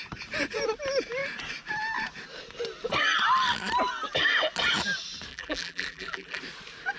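A group of people laughing, squealing and exclaiming in disgust, loudest from about three to five seconds in, with wheezy breaths between.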